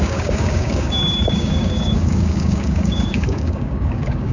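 Wind rushing over the microphone and water lapping on the water. A thin, steady high beep sounds for about a second, starting about a second in, and a shorter one comes just after three seconds.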